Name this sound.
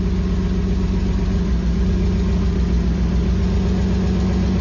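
car engine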